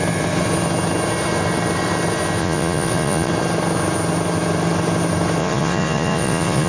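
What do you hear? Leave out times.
Police helicopter in flight, heard from inside the cabin: a loud, steady drone of engine and rotor with a constant high whine, unchanging throughout.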